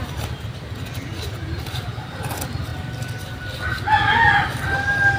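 A rooster crowing once: a single long call of about two and a half seconds starting about two and a half seconds in, loudest in its middle.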